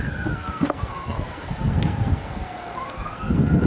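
A siren wailing: one clear tone that falls slowly for about three seconds, then jumps up and begins to rise again. Wind rumbles on the microphone underneath, louder near the end.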